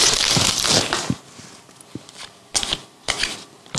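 Foil trading-card pack wrapper crinkling as it is torn open and pulled off the cards, fading out about a second in. A few faint clicks of the cards being handled follow.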